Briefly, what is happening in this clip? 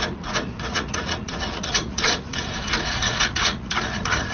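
Steel nuts and washers being threaded by hand onto long steel bolts: a rapid run of small metallic clicks and rattles.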